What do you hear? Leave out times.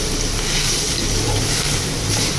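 Spice masala sizzling in oil in a steel kadai over a low gas flame while a spatula stirs and scrapes it.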